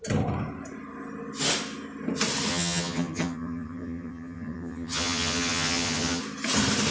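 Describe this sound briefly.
Bolts being run into an automatic transmission valve body with a hand-spun T-handle socket wrench on a long extension: scattered sharp metal clicks and scraping.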